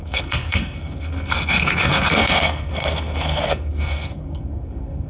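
Small kitchen knife cutting the core out of an apple, a quick run of short scraping strokes of the blade through the crisp flesh, loudest about halfway through, stopping about four seconds in.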